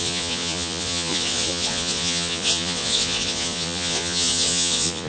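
Kitchen tap running as hands are washed under it, splashing now and then, then turned off abruptly near the end.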